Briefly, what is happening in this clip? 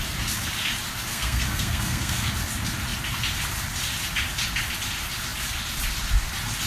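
Steady rain falling in a thunderstorm, with single drops hitting close by over an even hiss.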